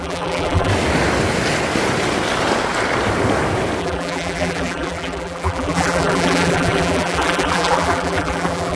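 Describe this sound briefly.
Small Baltic Sea waves breaking and washing up over a pebble beach.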